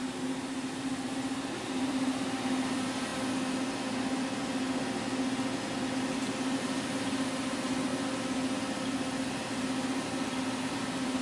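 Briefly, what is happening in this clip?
Steady hum of a powered-up Mitsubishi FX10 wire EDM machine: a constant low electrical tone over fan-like hiss, with no change as the control keys are pressed.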